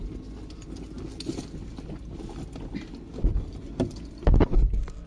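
Rummaging and clattering inside a car while someone searches for an umbrella: small rattles, then a few heavy bumps and knocks in the second half, the loudest a cluster of thuds about four and a half seconds in.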